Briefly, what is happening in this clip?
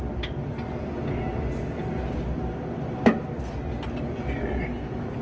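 Duramax 6.6 V8 turbo diesel idling steadily.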